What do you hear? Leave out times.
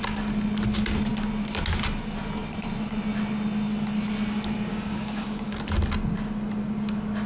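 Computer keyboard keys and mouse buttons clicking irregularly while the user works in 3D modelling software, with a steady low electrical hum underneath.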